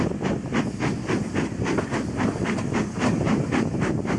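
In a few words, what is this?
steam locomotive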